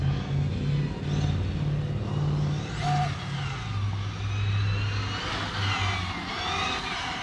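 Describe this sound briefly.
Brushless electric RC car motors whining, the pitch rising and falling over and over as the cars speed up and slow down.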